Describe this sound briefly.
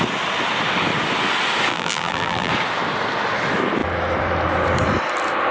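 Tractor-trailers on a 6% interstate grade: diesel engines running with a steady low hum over tyre and traffic noise.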